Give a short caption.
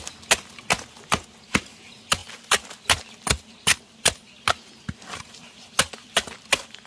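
Machete blade chopping chips off a block of wood in sharp strokes.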